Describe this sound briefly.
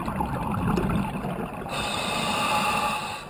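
Scuba diver breathing through a regulator underwater.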